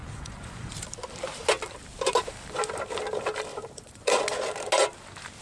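Metal cooking pot clanking against a wire grill as it is set over a wood campfire, several knocks with a short metallic ring about one and a half seconds in and again about four to four and a half seconds in, over the light crackle of the fire.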